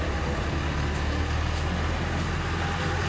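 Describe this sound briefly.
Steady low rumble of outdoor street noise, with no distinct events.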